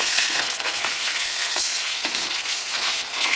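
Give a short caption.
Raw chicken wings being tossed and turned in a sticky soy-and-sugar marinade in a stainless steel pan: wet sloshing and squelching that swells and fades in uneven waves, with occasional light clinks against the metal.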